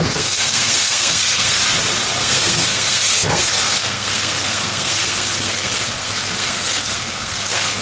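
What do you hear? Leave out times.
Steady sizzling hiss of hamburger patties frying in a pan. A few sharp clicks or pops are scattered through it.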